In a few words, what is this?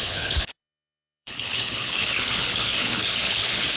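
frying food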